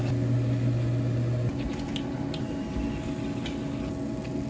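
A low steady kitchen hum that cuts off about two seconds in, then a few light clicks as fried fish pieces are set down on a paper-towel-lined plate.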